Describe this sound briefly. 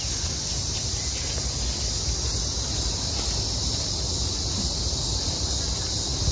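Steady high chorus of insects in grassland.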